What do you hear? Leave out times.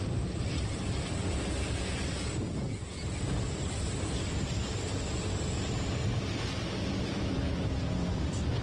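Truck's diesel engine and road noise inside the cab while driving, a steady loud rumble with rattling. A thin high-pitched whistle comes and goes several times.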